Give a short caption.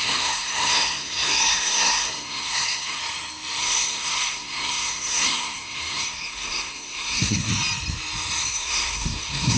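Electric T-Rex 450-clone RC helicopter in flight: the high whirring whine of its motor, gears and spinning rotor rises and falls in loudness as it flies.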